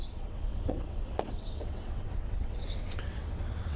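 Car door latch clicking sharply once as the driver's door of a Range Rover Sport is opened, over a steady low rumble.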